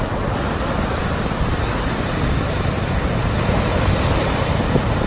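Rough sea surf breaking on a beach: a steady rush of waves and foam, with wind on the microphone adding a low rumble.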